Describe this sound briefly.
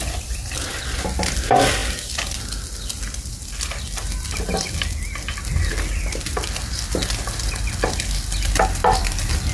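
Steaks sizzling faintly on a charcoal grill, a steady soft crackle, with scattered small clicks.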